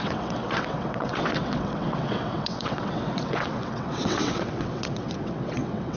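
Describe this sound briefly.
Nico A-Böller firecracker.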